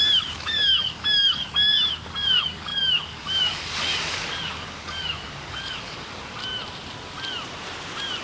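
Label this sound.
waves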